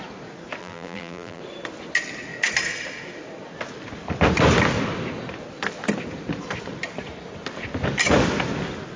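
Foil bout in progress: two sharp metallic blade contacts with a brief ring about two seconds in, then heavy foot stamps and lunges on the piste around the middle and again near the end.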